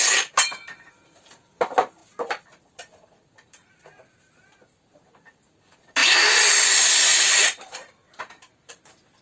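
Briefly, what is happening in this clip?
Cordless circular saw cutting laminated plywood in four bursts.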